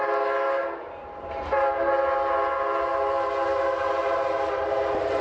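Multi-chime air horn of an MBTA commuter train's EMD F40PH-2C diesel locomotive, sounding a chord of several steady tones: a short blast, then a second, long blast starting about a second later and held for about four seconds before cutting off.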